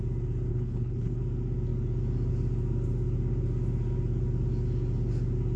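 Steady low mechanical hum, unchanging throughout, with several steady low tones and no other sound standing out.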